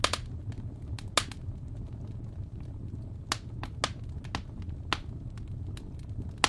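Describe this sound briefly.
Wood fire crackling in a fireplace: irregular sharp pops and snaps over a low, steady rumble.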